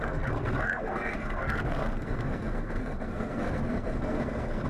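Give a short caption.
Loud, steady noise inside an ASK 21 glider's cockpit during an aerotow takeoff: the glider's wheel rumbling over the grass strip and rushing airflow, with the tow plane's engine running ahead.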